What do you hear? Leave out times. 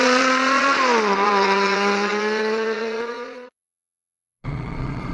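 Motorcycle engine accelerating.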